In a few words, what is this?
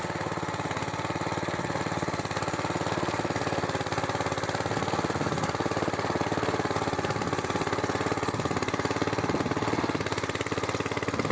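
walk-behind tractor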